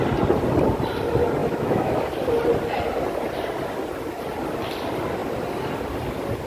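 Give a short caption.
Metro train sound carrying through an underground station: a steady rumble with short pitched tones now and then.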